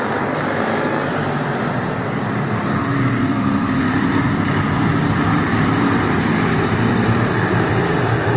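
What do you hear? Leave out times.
A field of Hobbystock race cars lapping an oval track, many engines running at once as a steady, loud drone.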